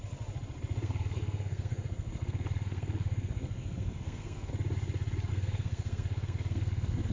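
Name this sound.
engine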